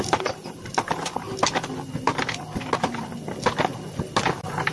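A knife cutting a hot-melt glue stick into small pieces on a wooden tabletop: a run of sharp, irregular clicks and knocks, about three a second.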